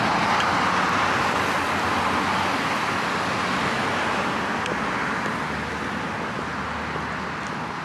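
Steady road-traffic noise: a continuous rush of passing vehicles with a low hum beneath, stepping louder near the end.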